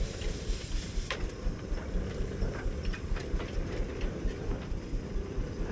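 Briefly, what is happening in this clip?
Steam traction engine exhaust chuffing with steam hissing.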